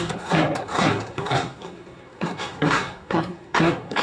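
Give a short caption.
Irregular clicks, taps and knocks of an MCB distribution box being handled, fingers working the screws on its edge and turning the enclosure over.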